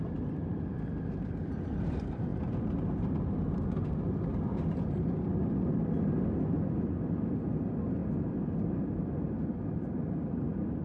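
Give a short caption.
Cabin noise of a jet airliner landing.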